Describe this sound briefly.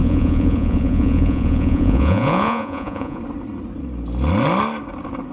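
Porsche Cayman 981's flat-six engine heard through its sports exhaust and twin tailpipes.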